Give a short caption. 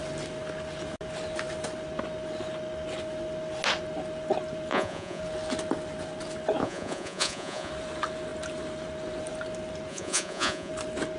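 Metal parts of an old electric motor handled, with a run of clinks and knocks.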